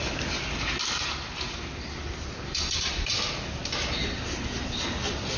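Light clicks, taps and scrapes of a throttle cable and small metal parts being handled, with a few sharper clicks about half a second in and again around two and a half seconds in.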